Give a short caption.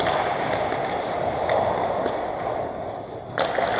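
Pickup ice hockey on the ice.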